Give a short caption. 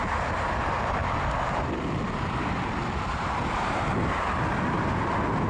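Road traffic.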